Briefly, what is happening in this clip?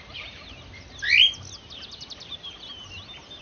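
Caged cockatiels chirping and whistling in a busy chatter of short calls and quick rattling trills.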